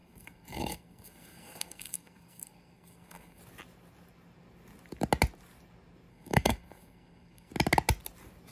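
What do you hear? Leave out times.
Mora 106 carving knife slicing shavings from a green oak spoon blank.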